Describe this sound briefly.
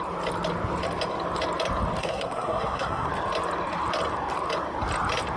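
Bicycle rear freewheel hub ticking in a rapid, continuous stream of clicks as the bike coasts, over a steady rush.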